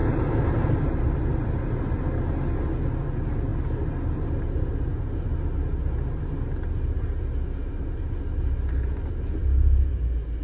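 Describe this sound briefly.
Geely Panda's heater blower fan running, a steady rush of air from the dash vents, as the fan-speed knob is worked to test the repaired blower switch.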